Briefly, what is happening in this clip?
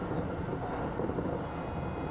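Tokyo Metro 16000 series electric train running along the track: a steady rumble of wheels on rail, with wheels clicking over rail joints now and then.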